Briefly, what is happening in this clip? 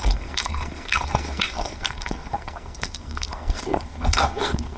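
A person chewing crispy chicken: irregular crisp crunches and clicks as each bite is chewed.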